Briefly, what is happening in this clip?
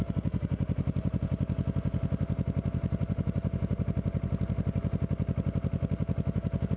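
Kawasaki Ninja 650R's parallel-twin engine running steadily at low road speed, its exhaust pulses coming through as an even, rapid beat.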